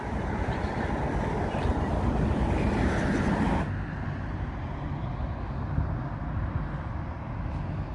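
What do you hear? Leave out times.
Road traffic on a busy street: a vehicle passing close.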